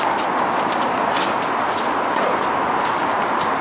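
Tennis ball hit by rackets and bouncing on a hard court during a rally: a sharp pock about two and a half seconds in and another at the very end, with fainter ticks between, over a steady background hiss.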